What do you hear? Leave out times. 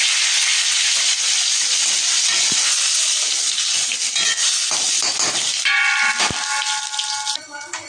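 Whole spices (bay leaves, dried red chillies and cumin seeds) sizzling steadily in hot mustard oil in a metal kadai, with a spatula clicking and scraping against the pan as they are stirred.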